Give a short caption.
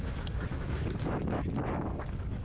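Wind rushing over an action camera's microphone with mountain-bike tyres rolling over loose dirt and rock on a fast downhill run, the noise rising and dropping unevenly with the bumps.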